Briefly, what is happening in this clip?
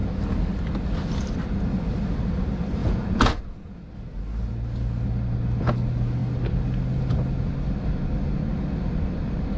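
Car driving slowly on wet pavement, heard from inside the cabin: a steady low engine and road rumble with scattered light clicks.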